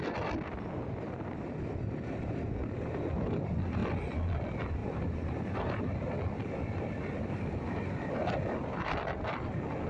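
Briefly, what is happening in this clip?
Wind buffeting the microphone of a TVS Apache RTR 180 motorcycle ridden fast, with the bike's single-cylinder engine running underneath as a steady rush.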